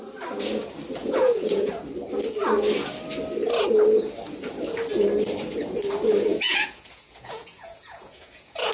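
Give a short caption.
Alexandrine parakeets screeching.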